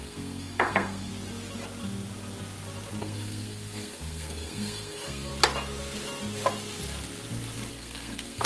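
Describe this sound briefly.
Diced apples sizzling in a hot frying pan as a wooden spatula stirs them, with a steady hiss and sharp knocks of the spatula against the pan now and then.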